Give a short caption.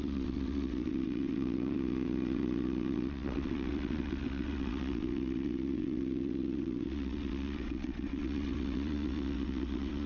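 Ducati Streetfighter 1098's L-twin engine running steadily as the motorcycle cruises, heard from on board.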